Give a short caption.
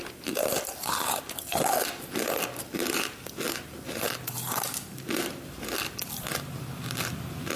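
Close-miked biting and chewing of a chunk of non-roasted Nakumatt edible clay.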